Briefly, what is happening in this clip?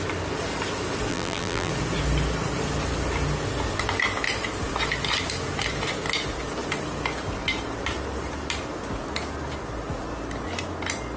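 Ground masala paste sizzling in hot oil in a pan.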